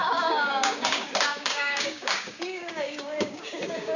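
A short run of hand claps lasting about two and a half seconds, mixed with children's voices.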